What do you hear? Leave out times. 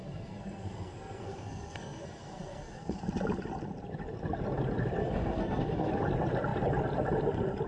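Scuba regulator exhaust bubbling underwater as divers breathe out: long stretches of gurgling, rushing bubbles broken by short pauses.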